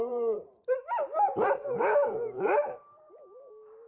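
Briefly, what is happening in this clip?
Dogs howling together.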